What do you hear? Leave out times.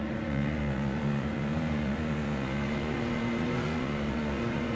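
Can-Am off-road vehicle engines running at close range, the engine note stepping up and down repeatedly as the throttle is worked.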